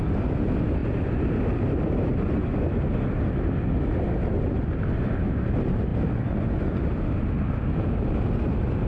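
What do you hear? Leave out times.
Steady, low road and engine rumble of a car being driven, an even noise with no distinct events.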